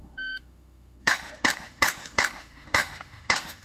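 A shot timer's start beep, then six gunshots over about two and a quarter seconds, roughly half a second apart.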